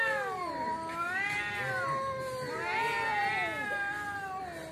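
Cats caterwauling in a territorial standoff: long, wavering yowls that rise and fall, one after another and sometimes overlapping. The loudest is at the start, and a lower drawn-out wail carries on near the end.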